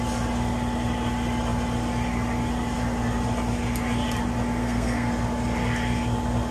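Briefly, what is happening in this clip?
Handheld garment steamer running while steaming a hanging blouse: a steady electric hum with a faint hiss of steam and a few light ticks from the fabric being handled.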